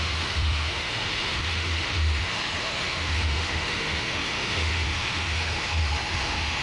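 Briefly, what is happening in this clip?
Homemade band sawmill running, its band blade sawing lengthwise through a large log with a steady hiss.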